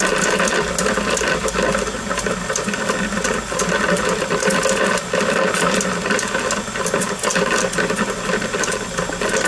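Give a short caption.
Roller bearings of two magnet-carrying HDPE disks spinning side by side, rattling and whirring continuously and very noisy, as if the rollers were cubic in shape, with the disks set only a millimetre or two apart. The noise slowly gets quieter as the disks coast.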